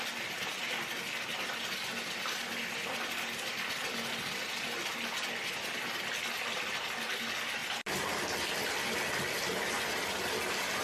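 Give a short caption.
Bathtub faucet running, water gushing into a filling tub.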